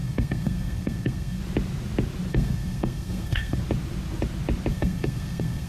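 Stylus tip tapping and clicking on a tablet's glass screen during handwriting: faint, irregular clicks, a few a second.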